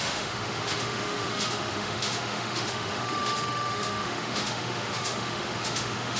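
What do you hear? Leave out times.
Automated laboratory robot running inside its enclosure.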